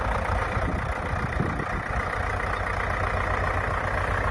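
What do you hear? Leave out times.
Case 870 Agri King tractor engine running steadily.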